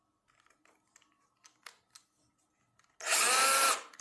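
Bosch 14.4 V cordless drill, just fitted with a new battery pack, run twice in short bursts near the end after a few faint handling clicks: each time the motor whines up to speed, holds steady and winds down. It is the test run showing the drill works on the replacement battery.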